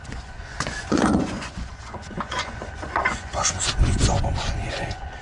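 Metal tools and fittings scraping, clicking and knocking against a truck trailer's wooden deck and its metal floor rail while a load stop is set against a wooden chock, with a sharper knock about a second in and another near the end.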